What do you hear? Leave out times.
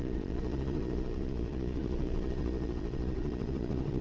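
Helicopter engine and main rotor running steadily at a constant loud level, heard from inside the cabin as it sits on the helipad.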